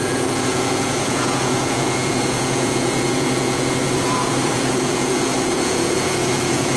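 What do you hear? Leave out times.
Hitachi Seiki HT-20SIII CNC turning center running, its spindle turning at about 2800 RPM: a steady mechanical hum with several constant tones over an even hiss.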